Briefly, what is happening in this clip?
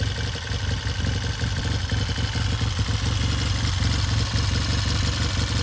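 1965 Triumph T90's 350cc parallel-twin engine idling steadily.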